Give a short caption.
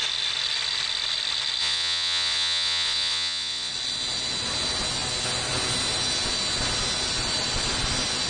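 Angle grinder with a diamond cut-off wheel cutting through a thin stainless steel strip: a loud, steady high whine over the hiss and rasp of the cut.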